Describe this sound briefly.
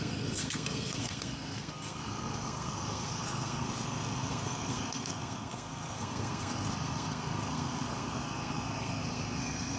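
Steady low drone of distant engines.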